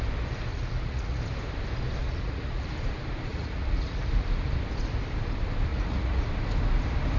國防里, Hualien City - Environmental sounds
Aircraft flying through, Traffic Sound, Environmental sounds
Please turn up the volume
Binaural recordings, Zoom H4n+ Soundman OKM II
Hualien County, Taiwan, February 2014